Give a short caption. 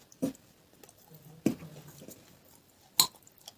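A metal spoon clinking and scraping inside a drinking glass, with close-miked eating noises.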